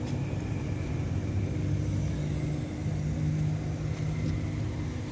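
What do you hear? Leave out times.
Stationary passenger train idling at a platform: a steady low engine hum.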